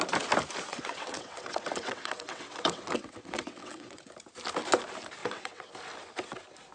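A toy's cardboard box being pulled and worked apart by hand: irregular crinkling and rustling with small clicks and snaps.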